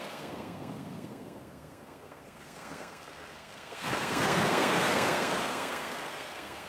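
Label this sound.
ocean surf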